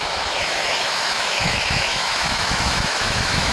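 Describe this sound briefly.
Cordless Husqvarna hedge trimmer running steadily, cutting a hedge.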